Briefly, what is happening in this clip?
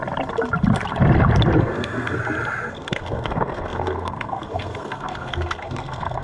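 Underwater sound of a scuba diver breathing through a regulator.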